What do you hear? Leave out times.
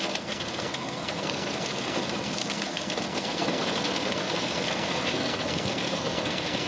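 Eschlböck Biber 84 truck-mounted wood chipper running under load, chipping brush fed in by its crane.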